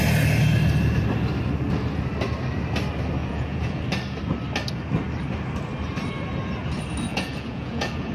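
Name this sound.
train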